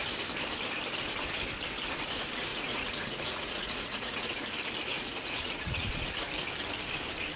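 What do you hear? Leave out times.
Steady rain falling, a dense even hiss that starts abruptly and holds throughout, with a few faint knocks.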